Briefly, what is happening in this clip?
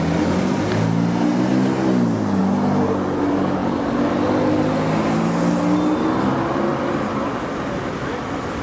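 Alfa Romeo Stelvio SUV pulling away with its engine revving up in rising pitch, over street traffic. After a cut, a steady low engine drone from cars crawling in city traffic.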